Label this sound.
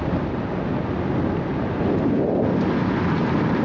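wind noise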